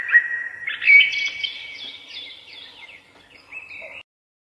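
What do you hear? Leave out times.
Songbirds singing: a run of chirps and quick trills, some loud and sharp.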